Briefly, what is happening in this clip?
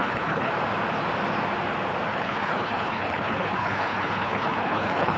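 Jet airliner engines running with a steady rushing noise that holds level throughout.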